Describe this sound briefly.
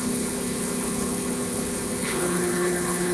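MPM AP36 solder-paste stencil printer running.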